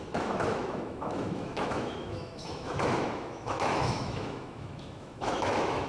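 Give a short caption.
Squash rally.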